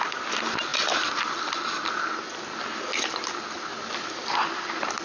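Puppies chewing and biting a paper sign on a plastic toy car, making a scattered series of small sharp clicks, thickest about half a second in.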